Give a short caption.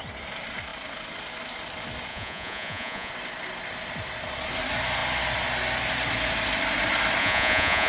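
Heavy diesel engines of a MAN truck and a tractor working under load to get the truck and its loaded forage trailer out of mud.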